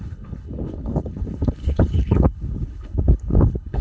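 Wind buffeting the microphone and choppy water slapping against a small boat's hull, with irregular low thumps.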